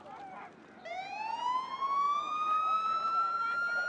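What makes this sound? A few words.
siren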